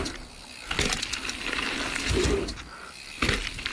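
Mountain bike rolling fast over a dirt jump line, with tyre noise and wind rushing over the microphone. The noise drops away briefly about half a second in as the bike leaves a wooden kicker ramp, and comes back with a landing thud about a second in. Another sudden thud follows near the end.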